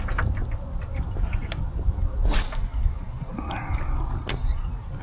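Crickets chirring in a steady high-pitched drone. A brief rush of noise comes about two seconds in, and a single sharp click about two seconds later.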